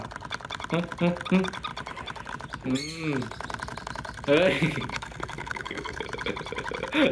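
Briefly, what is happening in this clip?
A sun conure pecking rapidly at a small plastic cup while lying on its side, making a fast, steady clicking rattle. A man's laughter and short exclamations break in over it several times.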